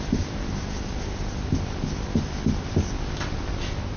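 Marker pen writing on a whiteboard: a run of faint short strokes and light taps against the board, several close together in the middle.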